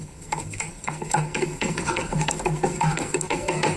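Screwdriver turning a screw into a plastic controller box, with a quick, irregular run of small clicks and scrapes that starts about half a second in.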